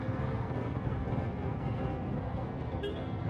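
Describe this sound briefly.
A vehicle's engine running steadily while driving on the road.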